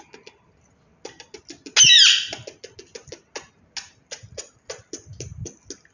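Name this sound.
parrot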